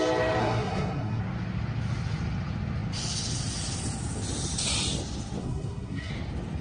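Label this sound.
freight train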